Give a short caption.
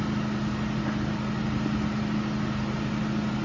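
Steady low machine hum with one constant tone, unchanging throughout.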